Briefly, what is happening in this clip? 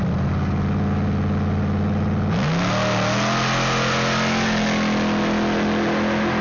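1965 Chevrolet C10 pickup's engine on a drag-strip start line, running loud.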